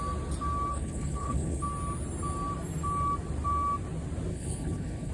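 A refuse truck's reversing alarm beeps about eight times, a little under two beeps a second, and stops about three and a half seconds in, over the steady low rumble of the truck's engine.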